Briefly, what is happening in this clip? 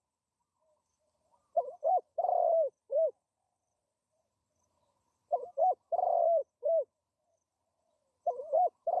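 Spotted dove cooing.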